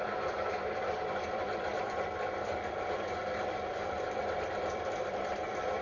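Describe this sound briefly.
Benchtop drill press running steadily, its motor humming as an 8 mm bit is fed down into a wooden board.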